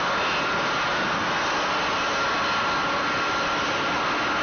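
Airbus A321-231 jet airliner taxiing, its IAE V2500 turbofans at low thrust: a steady rushing noise with a high, even whine.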